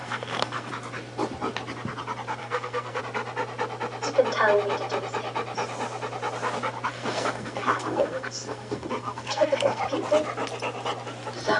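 A small dog panting in quick, even breaths, with faint voices over it at times.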